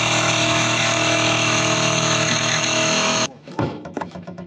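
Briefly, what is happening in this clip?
Jigsaw cutting through the truck's roof panel to make the opening for a roof fan, running steadily at full speed.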